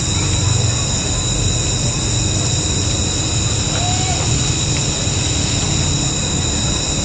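Night insect chorus: a steady high-pitched drone of calling insects over a low background rumble.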